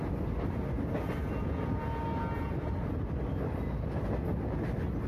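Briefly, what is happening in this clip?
Diesel-hauled express train running, with loud steady rumble and rail clatter.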